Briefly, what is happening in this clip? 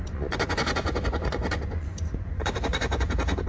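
Scratch-off lottery ticket being scraped with a small metal scratcher tool against cardboard.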